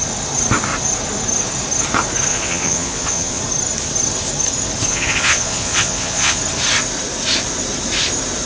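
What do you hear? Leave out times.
Steady high-pitched insect chirring.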